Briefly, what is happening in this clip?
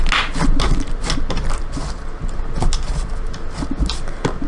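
Thick slime squished and stretched by hand, giving off rapid wet clicks and pops.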